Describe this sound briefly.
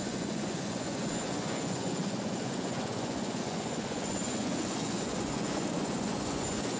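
Marine One, a Sikorsky VH-3 Sea King helicopter, running on the ground with its rotors turning: steady rotor noise under a high, even turbine whine.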